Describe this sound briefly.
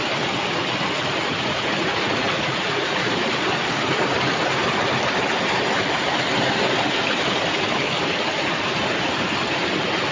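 Steady rush of a small cascade of water over rocks close to the microphone.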